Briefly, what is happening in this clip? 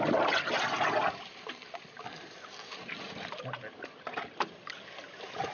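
Water sloshing and splashing as a diver in full kit crawls through a shallow pool.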